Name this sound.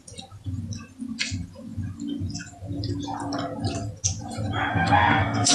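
rooster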